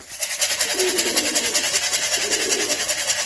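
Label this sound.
pigeon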